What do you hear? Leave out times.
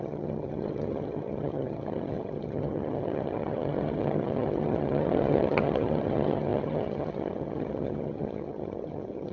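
Mountain bike descending a dirt singletrack trail.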